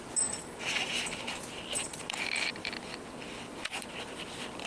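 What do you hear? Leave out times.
Dogs rushing out through an opened patio door: a scatter of sharp clicks and short scuffling noises.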